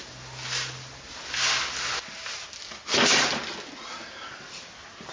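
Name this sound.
cordless drill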